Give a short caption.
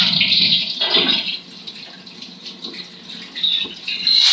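Water splashed onto a hot tawa sizzling loudly, the sign that the griddle is hot and being readied for dosa batter.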